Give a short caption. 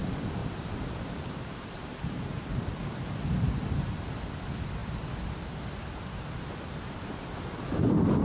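Thunderstorm: low rolling rumble of thunder.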